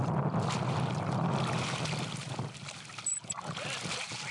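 Boat motor running with water rushing along the hull; the engine noise drops away about two and a half seconds in, leaving splashing in the water beside the boat.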